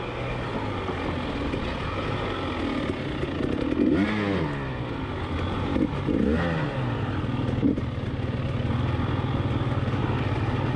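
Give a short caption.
KTM EXC enduro motorcycle engine heard on board, its pitch rising and falling again and again as the throttle opens and closes over a dirt track.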